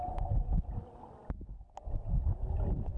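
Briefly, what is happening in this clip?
Muffled water sounds picked up underwater: a swimmer's breaststroke churning and splashing the water close to the microphone, with gurgling.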